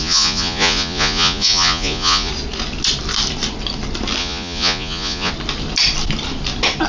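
People chewing and biting fried dried fish close to the microphone: irregular crunches and mouth clicks, the sharpest about one and a half seconds in and about six seconds in.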